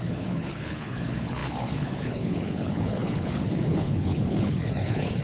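Several motocross dirt bikes running together, engines revving as the pack rides by close, a little louder about halfway through.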